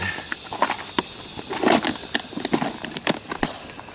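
Small clicks and rattles of tackle being handled in a plastic tackle box, then one sharp snap near the end as the box's lid is shut and latched.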